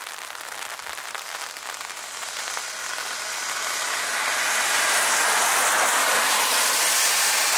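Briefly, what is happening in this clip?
Jet engines of two jet trainers at the runway end, running with a steady hiss.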